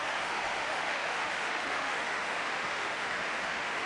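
A crowd applauding: steady, dense clapping.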